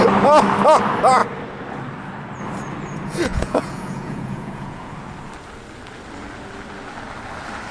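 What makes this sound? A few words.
car engine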